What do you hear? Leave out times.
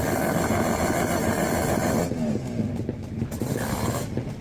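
Drag-racing motorcycle engine running loud and revving.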